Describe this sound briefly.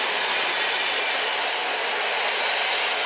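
Intercity passenger coaches rolling past on the rails, a steady rush of wheel and rail noise with a clickety-clack of wheels over rail joints.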